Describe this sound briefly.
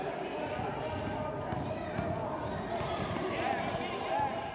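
Indoor youth basketball game in a large echoing gym: a ball bouncing on the hardwood court over steady chatter from spectators.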